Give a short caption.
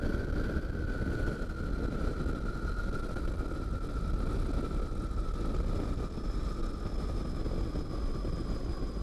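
Flexwing microlight's engine and propeller running at low power through the final approach, touchdown and landing roll, with heavy wind noise on the open-cockpit microphone.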